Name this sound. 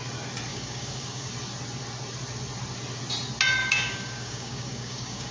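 frying pan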